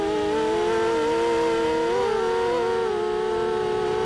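Racing quadcopter's brushless motors and 5-inch propellers whining at speed, heard from on board the craft. Several close pitches run together and waver slightly up and down.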